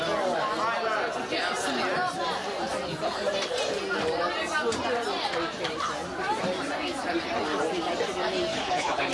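Several people chattering at once, overlapping voices with no clear words, continuing without a break.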